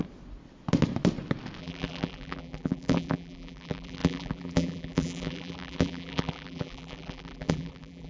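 Aerial fireworks display: shells bursting in about a dozen sharp bangs at irregular intervals, with a crackling hiss between them. The bangs bunch together about a second in.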